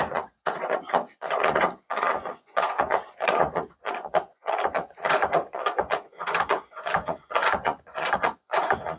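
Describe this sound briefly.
Hand ratchet wrench clicking in quick, repeated strokes as the truck bed's mounting bolts are tightened.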